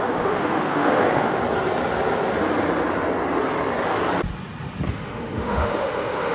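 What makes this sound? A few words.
water spray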